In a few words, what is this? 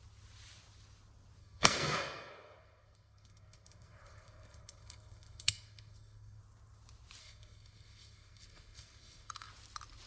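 shotgun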